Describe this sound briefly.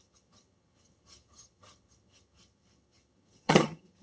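A bristle chip brush and hands brushing and rubbing dry baking soda off a plastic pumpkin coated in gritty paint paste.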